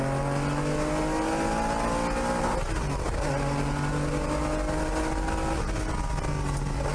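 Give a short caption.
Porsche 911 RS rally car's air-cooled flat-six engine at full effort, heard from inside the cockpit. Its pitch climbs under acceleration and falls back at each gear change, over and over, over steady road and wind noise.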